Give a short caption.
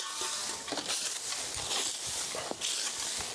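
Okoba, a traditional bundle broom, sweeping over dry sandy dirt: repeated scratchy swishes, one stroke after another.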